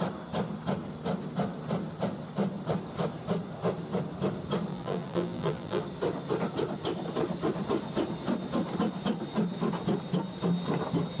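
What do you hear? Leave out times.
LMS Ivatt Class 2MT 2-6-0 steam locomotive working a train away under power.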